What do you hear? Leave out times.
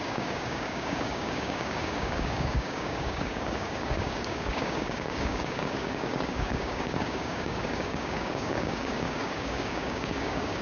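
Heavy rain falling steadily on corrugated metal roofs and a wet dirt alley, with many sharp individual drop hits over the constant hiss.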